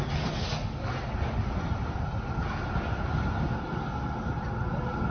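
B2-class articulated tram running past close by on its rails, a steady low rumble with a thin high whine joining about two seconds in.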